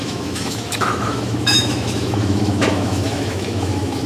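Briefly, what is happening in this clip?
Wooden chopsticks clicking and scraping against a ceramic bowl.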